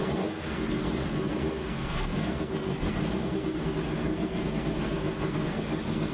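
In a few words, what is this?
car engine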